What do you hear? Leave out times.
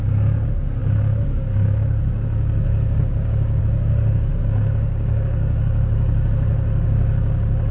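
Diesel engine of a UNC-060 skid steer loader running steadily under hydraulic load as it lifts a log, its pitch shifting slightly now and then.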